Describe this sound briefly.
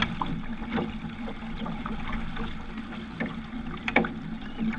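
Water slapping and gurgling against a sailing dinghy's hull as it moves through the river, heard close up from the foredeck. Irregular sharper slaps stand out over a steady wash.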